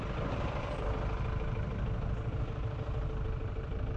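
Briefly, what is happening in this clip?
Motorcycle engine and road noise while riding in close traffic among other motorbikes and trucks, a steady low rumble throughout.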